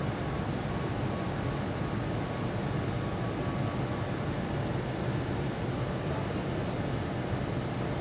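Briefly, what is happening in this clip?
Steady cabin noise of a Boeing 787 Dreamliner in its climb after takeoff: its Rolls-Royce Trent 1000 engines and the airflow heard as an even low noise from inside the cabin, with faint steady tones above it.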